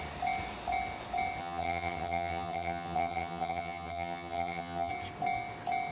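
Japanese railway level-crossing alarm bell ringing in a steady, even 'kan-kan' of about two dings a second, the signal that the crossing is closed for an approaching train.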